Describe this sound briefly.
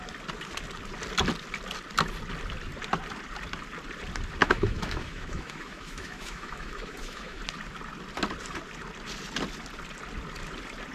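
Dry fallen leaves crunching underfoot and dead branches rustling and knocking together as they are gathered and dropped onto a firewood pile: an uneven run of crackles with sharp knocks now and then.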